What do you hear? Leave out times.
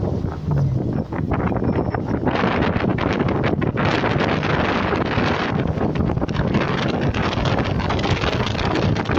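Car travelling with loud wind buffeting and road noise at the microphone. After a sudden break it gives way to quieter street traffic.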